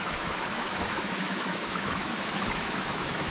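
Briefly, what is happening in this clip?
Steady rush of a mountain stream.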